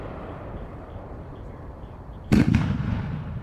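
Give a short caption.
Aerial firework shells from a three-inch rack bursting in the sky.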